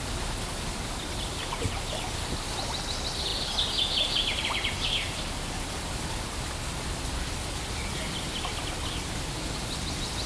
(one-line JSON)
{"title": "Central Park, Helsingfors, Finland - Stream in the midsummer morning", "date": "2020-06-19 08:40:00", "description": "Ambient field recording for Central Park Archives project 2020.\nRecorded with Zoom H4n.", "latitude": "60.23", "longitude": "24.91", "altitude": "27", "timezone": "Europe/Helsinki"}